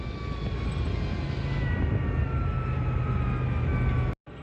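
Open off-road buggy driving on a paved road: engine running under broad wind and road noise, with a whine that falls slowly in pitch from about one and a half seconds in. The sound cuts out for a moment near the end.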